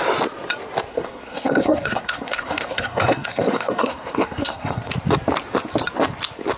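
Close-miked chewing of a mouthful of rice with crunchy pickled sour long beans: many quick, crisp clicks and crunches in an uneven rhythm. Near the start, chopsticks push rice from the bowl into the mouth.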